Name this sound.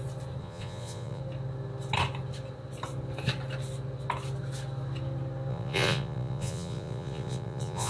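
water tap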